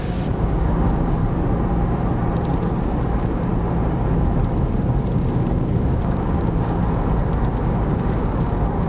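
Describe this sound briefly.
Steady car engine hum and road noise heard from inside a vehicle.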